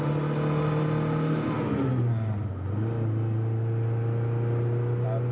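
Suzuki Escudo engine, fitted with an aftermarket 7Fire stroker CDI, heard from inside the cabin under hard acceleration: it runs high in second gear, the revs fall sharply about two seconds in at the upshift, and it then pulls steadily again at lower revs in third.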